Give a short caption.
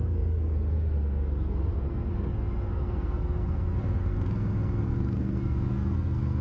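ATV engine running under way.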